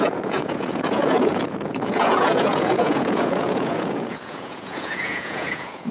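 Freefall wind rushing over a skydiver's helmet-camera microphone: a loud, uneven rush that swells and eases.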